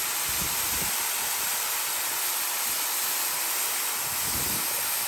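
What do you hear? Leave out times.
Rotary floor machine scrubbing a wet rug with its shampoo brush.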